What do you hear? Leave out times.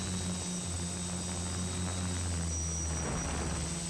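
Multicopter's electric motors and propellers buzzing steadily close to the onboard camera, with a lower hum that comes and goes as the craft manoeuvres and a thin high whine throughout.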